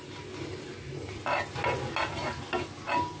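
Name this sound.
frying pan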